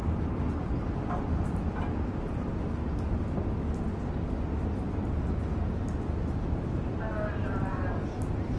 lipari harbour - ferry arrives
NAVE car ferry boat arrives in harbour of lipari
19 October 2009, 11:30